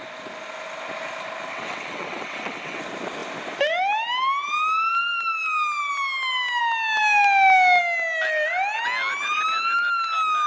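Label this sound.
fire engine siren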